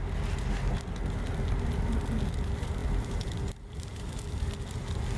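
Open wood fire in a fire pit, burning under a grill grate with a whole fish on it: crackling, with many small pops over a steady hiss. The sound drops away briefly a little before four seconds in.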